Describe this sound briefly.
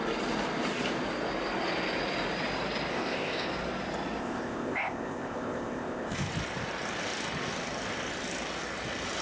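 Outdoor noise of a heavy snowstorm: a steady rushing hiss with a faint steady vehicle engine hum.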